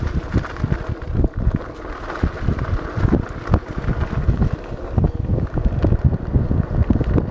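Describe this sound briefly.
Wind buffeting the microphone over the tyre rumble and rattling knocks of an E100 Eagle electric scooter ridden over a rough dirt path.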